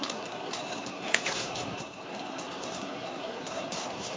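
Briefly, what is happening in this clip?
Paper trading cards being handled and shuffled.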